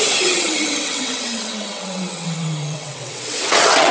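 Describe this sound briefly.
Makita DSL801 18 V cordless drywall sander running steadily with its pad on the plaster wall.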